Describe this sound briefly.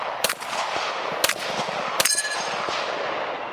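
Gunshots at steel targets.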